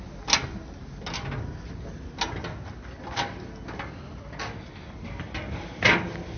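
Footsteps clanking on steel stairs and a diamond-plate steel landing, about six footfalls roughly a second apart, the last one the loudest.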